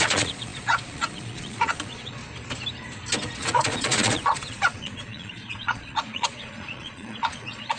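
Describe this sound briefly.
Chickens in a coop.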